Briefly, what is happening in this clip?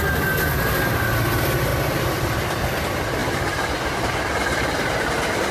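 Passenger trains passing at speed, with the rolling rumble of wheels on rail.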